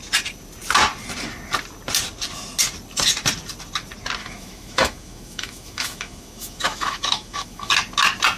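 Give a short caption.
Light clicks and taps of thin laser-cut wooden kit parts and a hobby knife on a workbench.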